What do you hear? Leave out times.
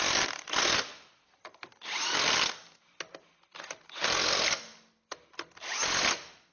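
Clicks and knocks of a wheel being hung and its nuts handled.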